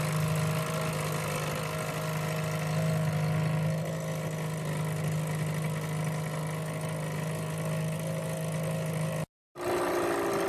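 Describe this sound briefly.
A small boat's outboard motor running steadily, heard from on board.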